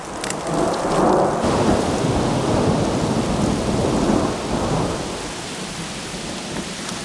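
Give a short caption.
Thunderstorm.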